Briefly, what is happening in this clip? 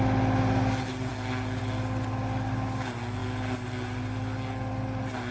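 Tractor engine driving a small PTO-powered feed and hay grinder at steady speed while dry corn stalks are fed in and shredded.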